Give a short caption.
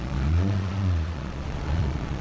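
Turbocharged Nissan SR20 2.2-litre stroker with a Garrett GTX3582R Gen II turbo making a dyno pull: it runs unevenly at low revs.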